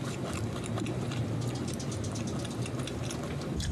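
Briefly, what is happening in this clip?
Biting into and chewing crispy breadcrumb-coated fried shrimp tempura.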